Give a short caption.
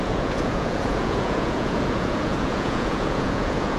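Steady rushing water of a waterfall: an even, unbroken hiss, with a few brief clicks.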